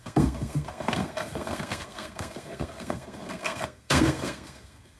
Sound effects > Objects / House appliances
Cardboard box being handled. I created the sound.